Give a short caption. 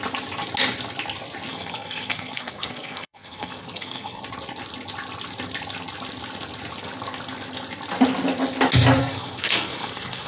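Chicken curry gravy bubbling and simmering in a steel kadai, with a few knocks of a metal spatula against the pan.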